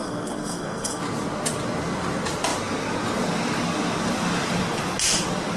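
Steady fan-like room hum with a few light snips of scissors cutting satin ribbon in the first three seconds, then one sharp knock about five seconds in.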